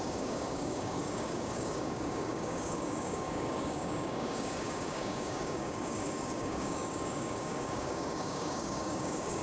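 Aircraft turbine engine running steadily: an even rushing noise with a constant high whine, starting abruptly a moment in.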